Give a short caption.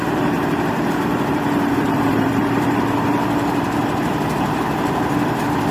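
New Holland 8070 rice combine harvester running steadily while harvesting in the field: a loud, even engine and machinery drone with a constant hum.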